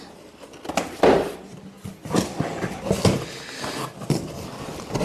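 Cardboard packaging being handled and moved: a sharp knock about a second in, then scattered taps and cardboard rustles and scrapes.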